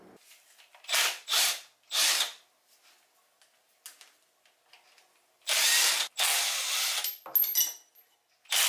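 Cordless power tool spinning bolts out of an engine's front timing cover in five short spurts, one of them longer, with a thin high whine on one.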